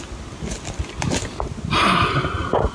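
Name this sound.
footsteps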